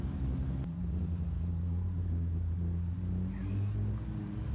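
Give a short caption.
Supercar engine idling with a steady, even drone.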